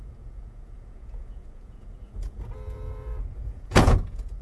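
Low in-cabin rumble of a car driving on a snowy road. About three seconds in a horn honks briefly, and about a second later there is a sudden loud bang against the car as snow sprays up beside it.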